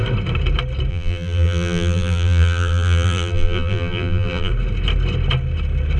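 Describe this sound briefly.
Trailmaster 150 go-kart's single-cylinder four-stroke engine running under throttle as the kart drives over rough dirt. Engine speed rises and falls, with rattles and knocks from the bumps.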